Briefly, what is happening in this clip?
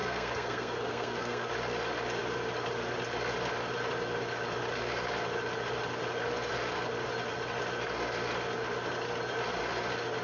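Bandsaw cutting through a thick, rusty steel plate.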